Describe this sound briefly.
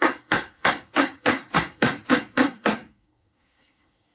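Hand tools working wood.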